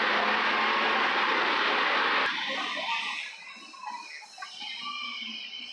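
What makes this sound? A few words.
monster truck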